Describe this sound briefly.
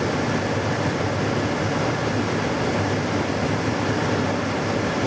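Trane XE80 gas furnace blower running steadily, a constant rushing of air.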